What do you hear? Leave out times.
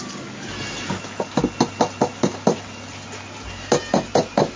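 A woven basket being knocked over a cooking pot to shake out the last bits: two quick runs of about six sharp knocks each.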